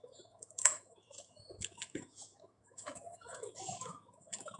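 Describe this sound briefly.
Small clicks and crackles of fingers peeling the split shell off a boiled seed.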